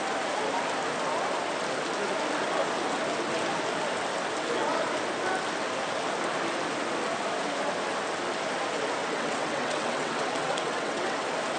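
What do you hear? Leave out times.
Small stream babbling and splashing over rocks.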